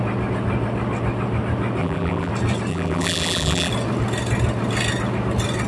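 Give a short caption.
Rapid metallic clicking and clinking of a chain hoist's chain and ratchet.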